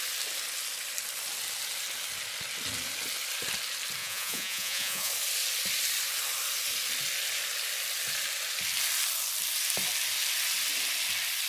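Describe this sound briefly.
Sliced beef and vegetables sizzling steadily in an electric wok as they are stir-fried, with a plastic spatula now and then scraping and knocking against the pan.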